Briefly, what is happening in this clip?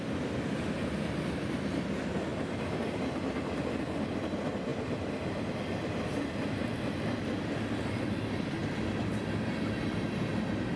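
Freight cars of a CSX mixed freight train, covered hoppers and tank cars, rolling past close by: a steady noise of steel wheels running on the rails.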